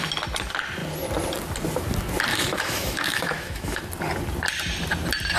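Ratcheting wrench clicking irregularly, with light metal clinks, as the clamp-collar bolts on a steel tie-rod adjuster are snugged up lightly.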